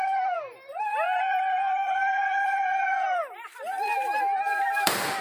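Women's wedding ululation (uruli): three long, high, held calls, each sliding down in pitch as it ends, the last with several voices at different pitches. A short sharp burst of noise comes just before the end.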